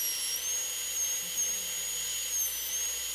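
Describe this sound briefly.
High-speed dental handpiece running with a steady high-pitched whine while cutting a tooth for a class 4 restoration.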